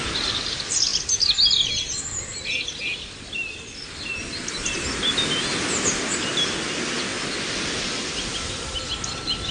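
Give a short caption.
Several wild birds singing and calling in short chirps and trills, over a steady low rushing background noise.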